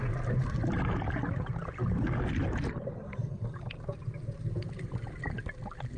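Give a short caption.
Scuba diver breathing underwater through a regulator: slow repeated cycles of inhaled hiss and gurgling bursts of exhaust bubbles.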